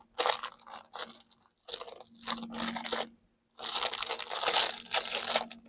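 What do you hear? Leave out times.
Plastic packaging crinkling and tearing as a new laptop cooling fan is unwrapped by hand, in about five bursts with short breaks between.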